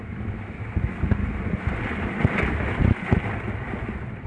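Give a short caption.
Jeep driving slowly over a rough, muddy trail, heard from inside the cab: a steady low rumble of engine and tyres.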